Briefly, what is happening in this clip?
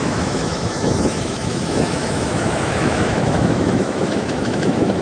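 Wind buffeting the microphone of a camera carried on a moving bicycle.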